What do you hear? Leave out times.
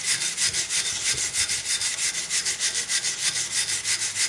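Flux-cored MIG welding arc on electrode-negative polarity, the correct setting for flux-cored wire, welding steel.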